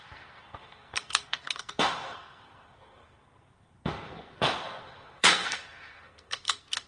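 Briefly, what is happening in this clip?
A CZ 455 .22LR bolt-action rifle being fired.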